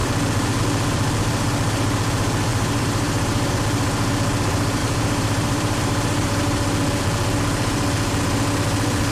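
John Deere 6068 six-cylinder diesel engine of a Wacker G160 generator set running steadily at its governed 1800 rpm under a light load, a loud, unchanging drone.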